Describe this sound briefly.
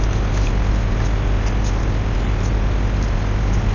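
Computer keyboard typing: light, irregular key clicks over a steady low hum.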